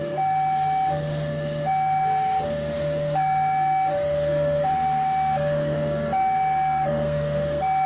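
Railway level-crossing warning alarm sounding a two-tone hi-lo signal, the two tones alternating about every three quarters of a second, over the low rumble of a passenger train rolling through the crossing.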